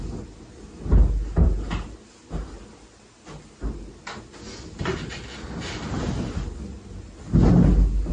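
Bedding being handled: a few soft knocks about a second in as folded linen is put away on a shelf, cloth rustling, then near the end a loud whoosh of air as a blanket is shaken out close to the microphone.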